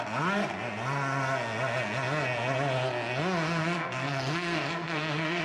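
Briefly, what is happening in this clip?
Several dirt bike engines revving, the pitch rising and falling again and again as the throttle is worked on a steep dirt hill climb.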